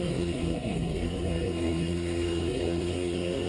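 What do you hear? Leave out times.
Moped engine running at steady revs while riding.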